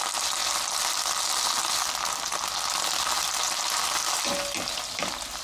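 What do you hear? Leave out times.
Shishito peppers sizzling in a frying pan as a soy sauce and water glaze reduces over low heat, with a wooden spatula stirring and scraping through them and a few light knocks against the pan.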